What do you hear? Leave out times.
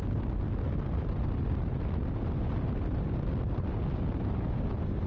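Steady wind rush on the microphone from riding a Honda CB650R motorcycle at road speed, with the bike's engine running underneath.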